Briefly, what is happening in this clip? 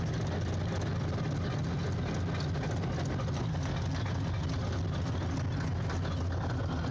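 P-51 Mustang's Packard Merlin V-12 running steadily in flight, heard as a loud drone from inside the cockpit with wind noise over the canopy.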